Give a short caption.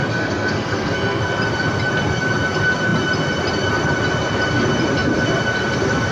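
Vande Bharat train coaches rolling past along the platform as the train arrives, a steady rumble of wheels and running gear with a thin steady high whine.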